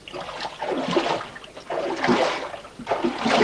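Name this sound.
water splashing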